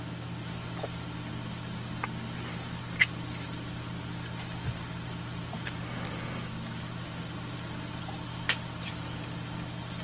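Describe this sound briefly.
Steady low hum of room tone, with four faint short clicks spread through it.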